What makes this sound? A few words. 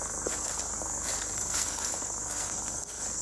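cicada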